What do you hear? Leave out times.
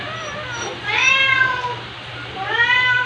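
A cat meowing.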